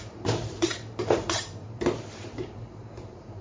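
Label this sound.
spatula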